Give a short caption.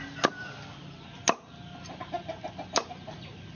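A large kitchen knife chopping down through crispy fried pork belly onto a wooden cutting board.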